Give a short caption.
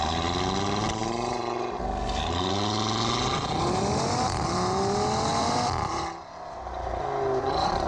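2018 Audi TT-RS's 2.5-litre turbocharged five-cylinder heard close at the tailpipe of its Audi Sport exhaust, revving up in repeated pulls, each ending in a sudden drop in revs as it shifts gear.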